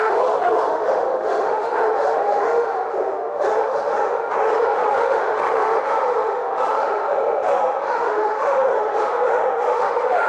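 Many shelter dogs barking and yipping at once in their kennels, a loud, continuous din with no pauses.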